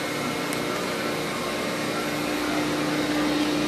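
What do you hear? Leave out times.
Cincinnati CNC hydraulic press brake running with a steady hum and a few sharp clicks.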